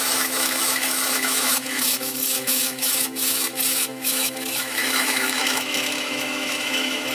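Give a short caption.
Drill press with a freshly sharpened twist drill cutting into a steel bar: steady motor hum under the noise of the bit cutting metal.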